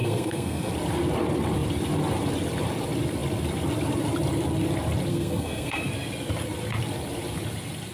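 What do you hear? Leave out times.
Fritter batter frying in hot oil in a non-stick wok.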